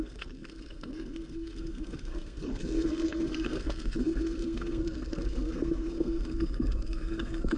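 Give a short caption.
Muffled water sound picked up by a camera held underwater.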